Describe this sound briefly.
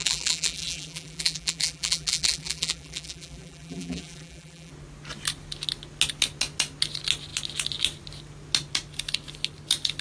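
Rapid runs of sharp clicks and taps from small hard-plastic doll accessories being handled and tapped with long fingernails, coming in several bursts with short pauses between.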